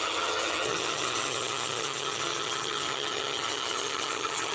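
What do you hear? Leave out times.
Shine Mate EX603 dual-action polisher running at a low speed with an orange foam pad on the paint, a steady motor hum; this is the final polishing pass to finish the paint and bring up gloss.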